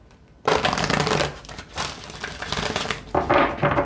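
Sacred Rebels Oracle card deck being shuffled by hand: a dense, rapid rustle of cards that starts about half a second in and runs for about three seconds, with a few sharper strokes near the end.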